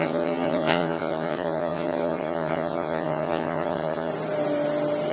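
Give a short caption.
Diesel engines of a JCB 3DX backhoe loader and a tractor running steadily, with a constant whine over the engine noise.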